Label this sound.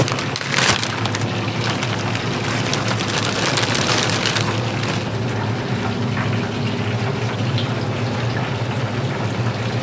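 water, meat slicer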